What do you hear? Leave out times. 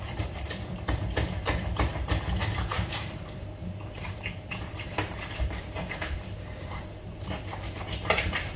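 Knife slicing a milkfish on a cutting board.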